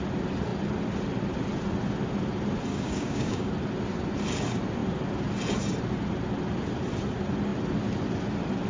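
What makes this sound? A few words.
noodle slurping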